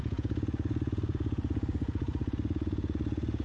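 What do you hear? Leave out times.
Enduro dirt bike engine running under throttle at a fairly steady pitch, heard close up from on the bike.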